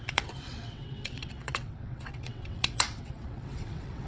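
Plastic keypad mobile phone being handled and its back cover snapped into place: a scattering of sharp plastic clicks and taps, the loudest two close together about three seconds in.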